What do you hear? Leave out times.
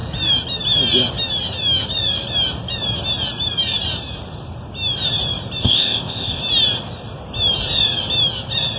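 A songbird calling outdoors.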